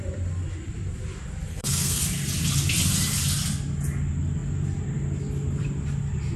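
A kitchen tap is turned on and runs hard into the sink for about two seconds, then is shut off.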